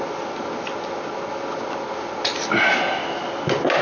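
Hand-handling noises on a workbench as a small wrench and an RC crawler wheel are set down: quiet at first, then a sharp click and a short scrape about two and a half seconds in, and a few knocks near the end.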